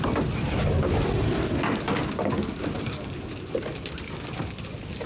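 Large wooden counterweight trebuchet just after a throw: its timbers knock and clatter as the arm and counterweight swing, with a heavy low thud about half a second in. Scattered sharp clicks and crackles run through it, easing off toward the end.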